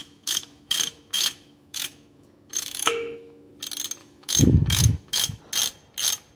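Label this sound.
ratchet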